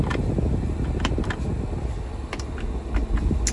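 Steady low rumble inside the cabin of a 2016 Jeep Wrangler, its 3.6 L V6 idling with the AC blower fan running, with a few light clicks of dashboard switch buttons being pressed.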